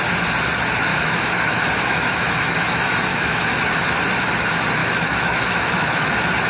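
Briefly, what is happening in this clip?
Electric dog grooming clippers with a number 7 blade running steadily with a low hum while shaving a shih tzu's coat.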